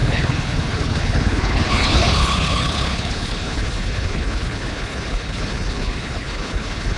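Steady roadside traffic noise from a jammed highway: the engines of slow-moving and idling buses, minibuses, trucks and cars make an even, low hum.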